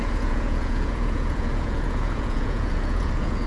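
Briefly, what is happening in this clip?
City street traffic heard while cycling: a steady low rumble throughout.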